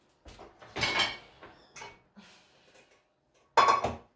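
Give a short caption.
Ceramic plates and cups clinking and knocking as they are handled and set down: a series of separate clatters, some with a brief ring.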